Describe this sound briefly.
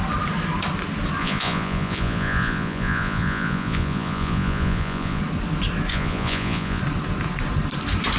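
Steel tape measure handled against the metal tow bar: scattered light metallic clicks and clinks.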